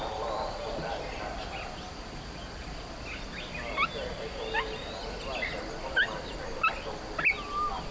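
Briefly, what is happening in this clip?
Several birds calling: many short, sharp chirps and whistles over a softer, wavering chatter.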